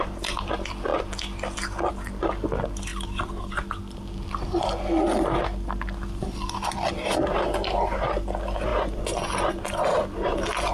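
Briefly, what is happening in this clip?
Soft, fluffy shaved ice being bitten and chewed into a close clip-on microphone: a continuous run of crunching. The crunching is denser at some moments than at others.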